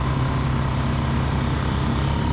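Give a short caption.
Mercury F3.5 single-cylinder four-stroke outboard motor running at a steady speed.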